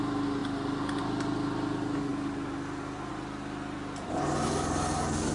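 Steady machine hum from the running generator and water-cooling setup. About three and a half seconds in, the Omega Air Charger personal high-pressure (PCP/HPA) compressor starts and runs with a low, rhythmic chug and a hiss as it begins filling the air rifle.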